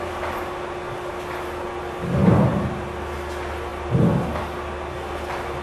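Two dull thumps of sneakers landing on a wooden floor during lateral hops, about two and a half and four seconds in, over a steady low hum.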